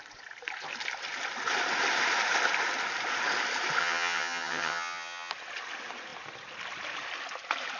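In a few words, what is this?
elephant wading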